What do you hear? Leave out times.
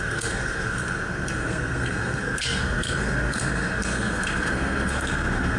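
Two people eating paratha and curry by hand: quiet chewing and handling of the flatbread, with a few sharp light clicks.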